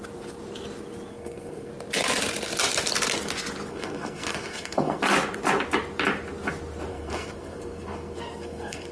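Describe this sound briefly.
A deck of oracle cards being shuffled by hand.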